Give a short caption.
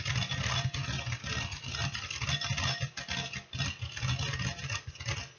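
Electric hand mixer running on high speed, its beaters whipping heavy cream in a glass bowl.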